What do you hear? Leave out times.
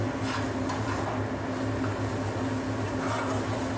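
Spatula scraping and stirring poppy-seed and green-chilli paste frying in mustard oil in a kadai, with a light sizzle.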